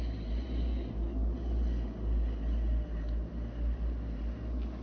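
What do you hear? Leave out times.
Ambient cinematic composition: a deep, heavy low drone that swells and pulses unevenly, with faint thin high tones drifting in and out above it.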